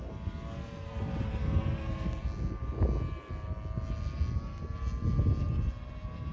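The 30cc petrol engine and propeller of a 78-inch Pilot RC Edge 540 model aerobatic plane, droning as it flies overhead, its note wavering slightly. Wind buffets the microphone underneath, with gusts about three and five and a half seconds in.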